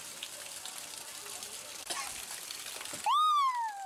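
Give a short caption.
Steady rush of running water.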